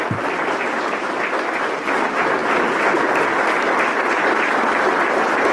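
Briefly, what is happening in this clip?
Audience applauding.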